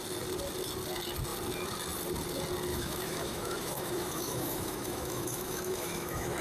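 Arc of a stick (MMA) welder, a Protech MK250 inverter, crackling steadily as a 4 mm electrode burns at the machine's maximum 250 A, with a steady hum underneath. The arc is very large at this setting, hot enough to burn the ground clamp.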